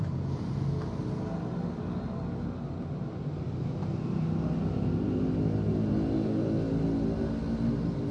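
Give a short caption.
A motor vehicle's engine running steadily, its pitch shifting slightly now and then.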